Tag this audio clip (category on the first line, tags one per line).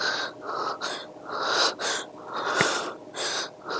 Sound effects > Human sounds and actions
female
female-voice
italian
masturbation
vocal